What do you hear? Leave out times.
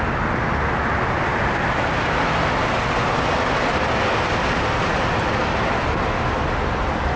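Street traffic.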